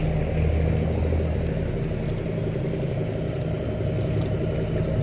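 Large diesel engine of a steel cargo barge running steadily as the barge passes close by, a continuous low drone.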